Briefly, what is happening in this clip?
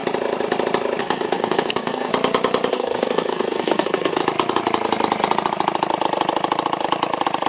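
Homelite 990G two-stroke chainsaw engine running steadily, mostly at idle.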